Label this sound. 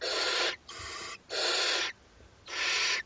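barn owl chick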